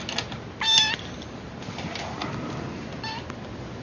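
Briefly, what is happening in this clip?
Young kittens meowing: a few short, high-pitched mews.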